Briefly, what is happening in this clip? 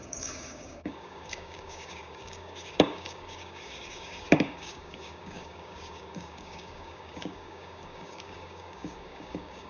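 Whole sea fish being mixed with salt by hand and tossed in a stainless steel bowl, as the fish are salted for fermenting into pla ra. Scattered small knocks and scrapes of fish against the bowl.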